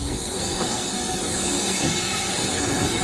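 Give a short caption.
Steam-hauled passenger train moving along beside a platform: a steady hiss of steam.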